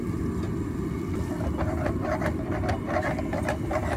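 Steel ladle stirring bubbling melted butter in a non-stick frying pan, clinking and scraping against the pan several times a second from about one and a half seconds in, over a steady low rumble.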